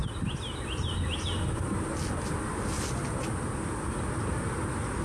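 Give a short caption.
Honeybees buzzing around an open-air hive.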